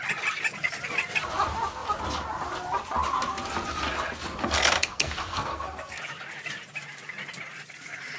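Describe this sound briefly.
A flock of caged laying hens clucking continuously, many birds calling over one another.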